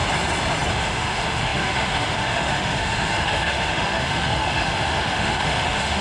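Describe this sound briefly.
Freight train of covered hopper wagons rolling past, a steady noise of wheels running on the rails with no break.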